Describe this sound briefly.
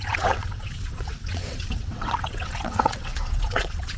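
Boots squelching in wet tidal mud and a metal crab hook probing a crab hole, with scattered short clicks and knocks.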